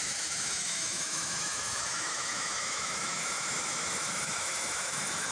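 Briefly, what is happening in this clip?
JetCat P-160 model turbine engine of a Boomerang Taurus RC jet running at low taxi power, a high whine over a steady hiss.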